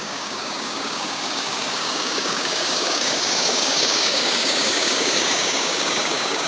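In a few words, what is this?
stream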